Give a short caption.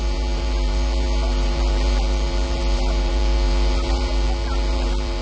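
Steady electrical mains hum, a low buzz with a stack of even overtones, unchanging throughout.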